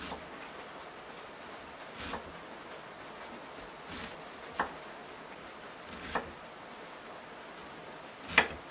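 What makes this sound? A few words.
rain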